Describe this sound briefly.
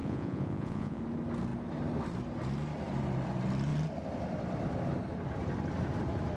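Engines of vintage military vehicles running steadily as a jeep and a heavy cargo truck drive slowly past.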